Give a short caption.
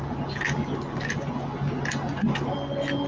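Light, irregular metal clicks and taps as a threaded lens retaining ring is screwed down by hand into a laser lens tube with a mounting tool, over a steady low hum.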